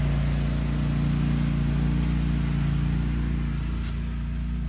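Riding lawn mower engine running steadily with a low, even hum, growing a little fainter near the end.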